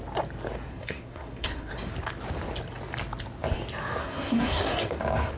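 Children biting into and chewing slices of watermelon close to a clip-on microphone: a string of short, sharp mouth clicks, thickest from about three and a half to five seconds in.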